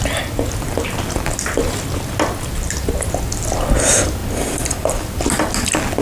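Close-miked eating sounds: chewing and wet mouth noises, with a metal spoon and fork clicking and scraping against a bowl of instant ramen noodles in broth.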